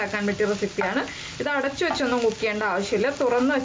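Wooden spatula stirring and scraping crumbled puttu, egg and chicken in a nonstick frying pan, with light sizzling and a sharp tap about a second in. A woman's voice runs over it.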